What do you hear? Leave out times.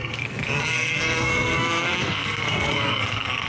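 Losi 5B buggy's Scott Finlay 34cc reed-case two-stroke gas engine revving, its pitch rising and falling again and again as the throttle is worked.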